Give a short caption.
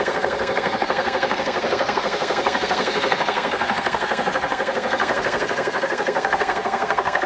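Husky belt-driven air compressor running, its electric motor driving the pump in a fast, even chugging that keeps going at about 100 psi instead of shutting off. The owner thinks a pinhole leak in the tank stops it building enough pressure to trip the pressure switch.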